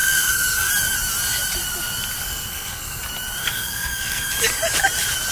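Propellers of a HoverAir X1 palm-sized follow-me drone whining steadily in flight, a high pitch with a fainter higher tone above it, wavering slightly as it tracks a running person.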